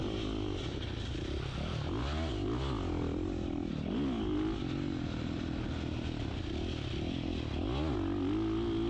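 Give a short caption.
2024 KTM motocross bike's engine ridden hard around a dirt track, revving up and dropping off again and again through the lap, heard from the rider's helmet.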